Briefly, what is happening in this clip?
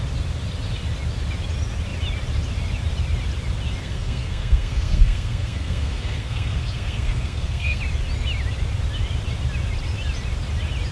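Outdoor ambience: many small birds chirping over a steady low rumble.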